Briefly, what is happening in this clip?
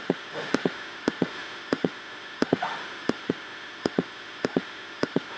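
Computer clicking.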